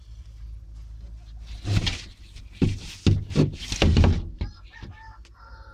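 A broody hen sitting on her eggs, making a run of loud, harsh, raspy calls about two seconds in, followed by a few short pitched calls.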